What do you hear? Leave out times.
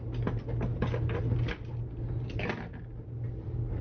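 Metal kitchen utensils, scoops and pizza cutters among them, clinking and clattering as they are handled and set into a storage container, many irregular small knocks throughout, over a steady low hum.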